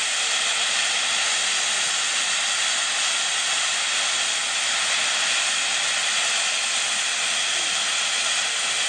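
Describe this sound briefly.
East Broad Top No. 15, a 2-8-2 Mikado steam locomotive, blowing off steam through its safety valve on top of the boiler: a steady hiss that does not change, the sign that the boiler is at full pressure.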